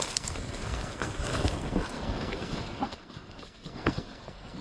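Irregular knocks, scrapes and rustling of a person carefully clambering down into a hole, with handling rumble on the microphone.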